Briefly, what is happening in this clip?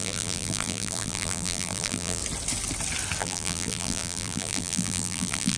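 Water pouring steadily from a splash-pad spout and splattering onto the wet ground, with small splashes as a child's hand breaks the stream.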